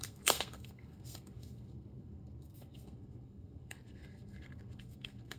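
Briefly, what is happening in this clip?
Album packaging and photocards being handled: light rustling and scraping.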